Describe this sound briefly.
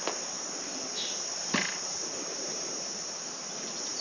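Steady high-pitched insect chorus.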